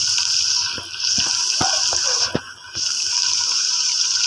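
Oil sizzling steadily in an aluminium pressure cooker as onions and tomatoes fry, with a few light knocks; the sizzle dips briefly twice.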